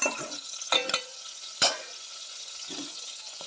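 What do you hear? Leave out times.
Green chillies and tomato pieces sizzling in hot oil in an aluminium pot, with a metal spatula scraping and knocking against the pot as they are stirred.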